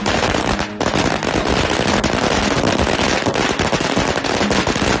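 A long string of Chinese firecrackers going off in rapid, dense cracks, with a brief lull about half a second in, then cutting off suddenly near the end as the string burns out.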